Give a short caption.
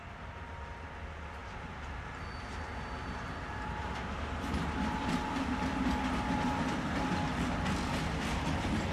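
2M62UM twin-section diesel locomotive hauling a freight train, its engine rumble growing steadily louder as it approaches.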